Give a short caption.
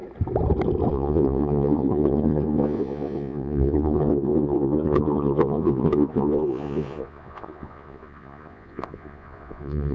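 Underwater sound of a scuba diver's breathing.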